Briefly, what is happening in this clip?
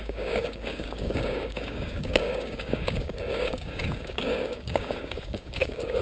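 Cross-country skis and poles working on a snowy trail in a steady, rhythmic stride, with a regular beat of swishes and pole clicks.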